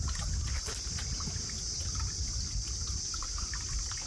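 Steady high-pitched insect chorus over a low background noise, with a few faint clicks.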